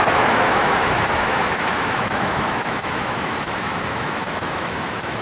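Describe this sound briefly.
Insect chirps.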